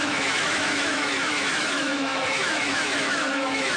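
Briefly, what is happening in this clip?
A pack of IndyCars, 3.5-litre Honda V8s, passing close at racing speed one after another, each engine's high note dropping in pitch as it goes by.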